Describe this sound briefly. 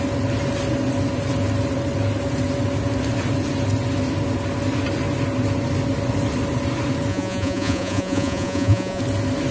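Stir-frying in a wok: squid sizzling, with a few scrapes and taps of a wooden spatula, over a steady mechanical hum.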